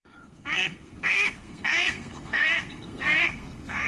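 A duck quacking: a series of six harsh quacks, about one every two-thirds of a second, the last few growing fainter.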